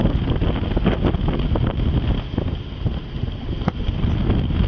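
Wind buffeting the microphone on a sailing yacht under way, a loud uneven rumble with a steady hiss and a few sharp ticks.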